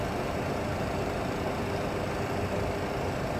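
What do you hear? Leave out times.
Steady cockpit noise of a Boeing 737 Classic on final approach: an even hum of engines and airflow with a constant low tone.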